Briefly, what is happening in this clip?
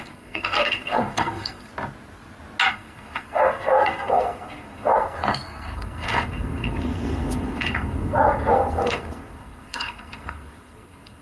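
Clicks and taps of small wooden pieces and a tool being handled, with a dog barking in several short runs.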